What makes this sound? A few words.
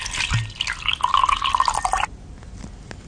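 pouring water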